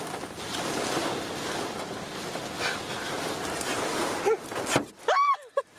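Hail and heavy rain pelting the car's roof and windshield in a gusting wind, heard from inside the car as a dense, steady rush. It cuts off abruptly about four and a half seconds in, and a few short, loud exclamations follow.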